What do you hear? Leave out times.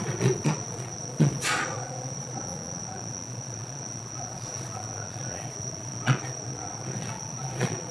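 A steady, unbroken high-pitched trill of night insects coming through the open garage door, with a few faint knocks and barefoot footfalls on the concrete floor.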